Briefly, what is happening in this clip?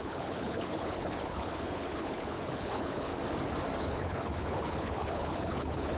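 Small boat's engine running slowly, a steady low hum, under a continuous wash of water against the hull.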